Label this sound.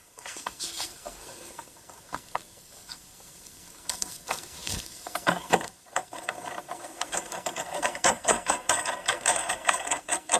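nut and bolt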